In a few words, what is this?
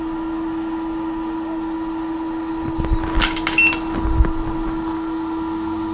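hot air station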